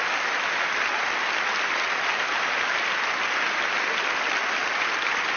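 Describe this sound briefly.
A large concert audience applauding steadily in a cathedral.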